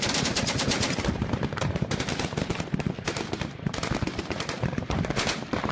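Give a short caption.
Massed machine guns firing at once, a continuous rattle of automatic fire.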